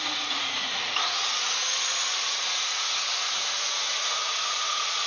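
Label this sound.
biscuit jointer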